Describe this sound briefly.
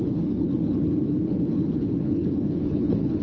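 Cabin noise of a Boeing 737 jet airliner during its takeoff run, heard from a seat behind the wing: the engines at takeoff power make a loud, steady rumble.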